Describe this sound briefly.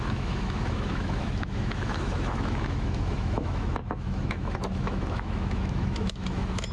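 An engine running at a steady speed, with heavy wind buffeting the microphone.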